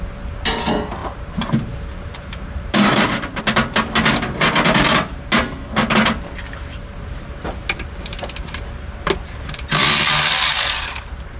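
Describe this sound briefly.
Power ratchet running in three bursts.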